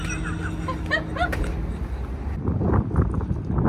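A woman laughing in short, high-pitched bursts, then wind rumbling on the microphone in the second half.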